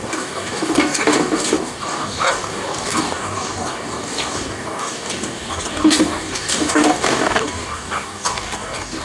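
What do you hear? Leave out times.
Backyard chickens clucking and calling.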